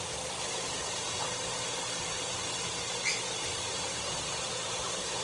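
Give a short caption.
Bathroom ceiling exhaust fan running, a steady hum with a constant tone. A few small clicks stand out.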